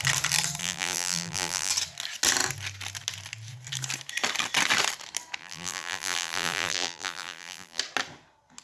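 Packaging crinkling and tearing as it is opened by hand, a dense run of sharp crackles that thins out near the end.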